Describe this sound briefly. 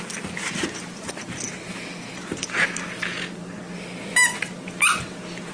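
German Shepherd puppy playing tug-of-war with a plush toy: scattered scuffles and rustles.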